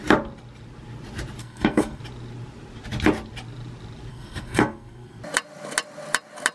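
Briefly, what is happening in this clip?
A kitchen knife cutting vegetables on a wooden cutting board.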